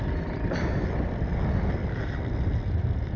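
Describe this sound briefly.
Steady low rumble of a small boat's outboard motor running slowly, with wind on the microphone.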